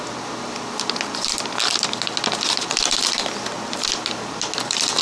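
Plastic anti-static bag crinkling in several short bursts as a new 2.5-inch laptop hard drive is unwrapped from it.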